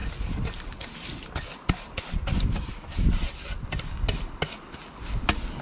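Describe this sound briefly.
A basting brush stirring and scraping a coconut-oil seasoning mix around a stainless steel bowl, giving many quick, irregular clicks and scrapes of the bristles and handle against the metal.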